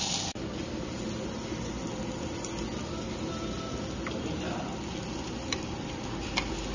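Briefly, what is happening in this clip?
Beef sizzling on a hot cast-iron grill pan.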